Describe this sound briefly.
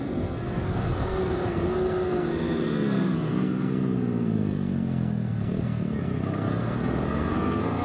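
Yamaha R15 V3's single-cylinder engine running at high revs under wind rush.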